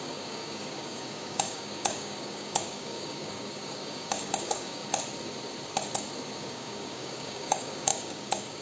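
Scattered sharp clicks of a computer keyboard being tapped, some in quick runs of two or three, over a steady background hiss.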